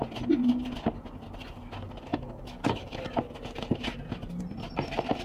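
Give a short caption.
Hands mixing and pressing crumbly pie dough in a bowl.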